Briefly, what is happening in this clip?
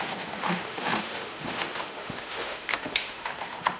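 Scattered knocks, clicks and clatter of tools and a metal straightedge being handled against a snowmobile's skis and track on a concrete floor.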